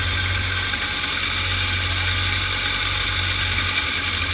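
Small two-stroke kid kart engines idling steadily.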